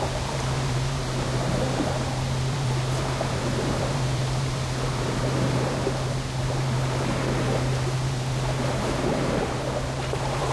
The sound of ripples and of a motorboat passing by. Recorded by me on a Tascam DR-05 in France in 2021.
bateau, boat, cote, engine, moteur, motor, motorboat, ripple, river, riviere, shore, vague, vaguelette, water, wave, wavelet, waves, yacht